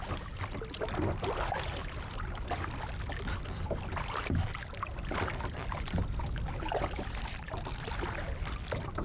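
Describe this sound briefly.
Kayak paddling: the paddle blades dipping and splashing into the water stroke after stroke, with drips off the blades.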